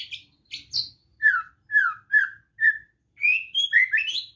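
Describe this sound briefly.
White-rumped shama singing: a few faint chirps.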